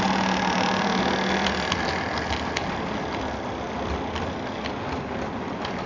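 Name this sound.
model train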